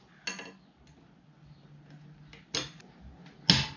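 Three sharp metallic clicks and clinks, the loudest near the end, from small metal hardware such as a carabiner knocking against a steel bracket frame as it is handled.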